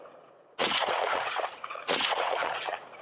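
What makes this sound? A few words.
rifle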